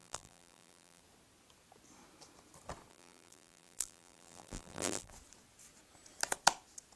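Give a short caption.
Hands fumbling with the plastic packaging of a Blu-ray case: scattered clicks, taps and rustles.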